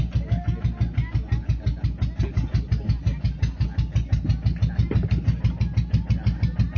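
Motorcycle engine of a motor lori rail trolley running with an even, pulsing beat of about five pulses a second.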